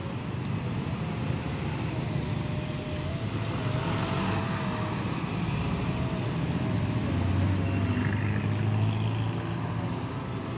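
Congested road traffic of buses, cars, a box truck and motorcycles idling and creeping past close by, a steady mix of engines. A heavy engine's low hum grows louder about seven seconds in.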